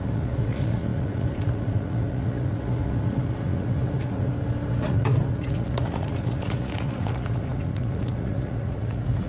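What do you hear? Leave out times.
Steady low hum of a refrigerated glass-door drink cooler running.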